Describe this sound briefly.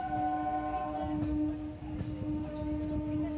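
Electric local train running, with a long, steady horn of several notes held over the rumble of the train.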